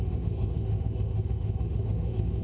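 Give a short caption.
1998 Camaro LS1 5.7-litre V8 with SLP long-tube headers, heard from under the car, idling steadily with a low exhaust note.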